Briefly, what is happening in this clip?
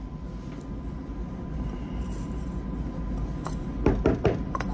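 Metal parts of a Flair Pro 2 manual espresso press clinking and knocking as they are handled and fitted together.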